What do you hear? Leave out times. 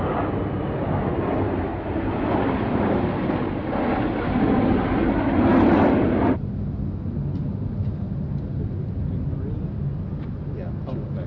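Jet engine noise of F-22 Raptor fighters flying past.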